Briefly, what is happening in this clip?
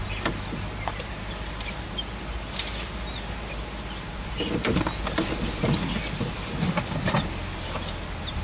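Low steady hum of an idling vehicle engine, with scattered clicks and knocks.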